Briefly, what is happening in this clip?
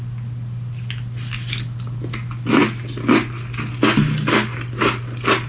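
A person biting into and chewing an Oreo biscuit, close to the microphone.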